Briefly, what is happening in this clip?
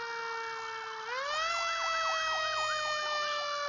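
Fire engine sirens wailing without a break.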